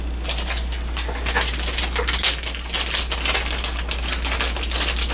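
Rapid rustling and light clicking from handling as a replacement CD optical pickup assembly is taken out, over a steady low hum.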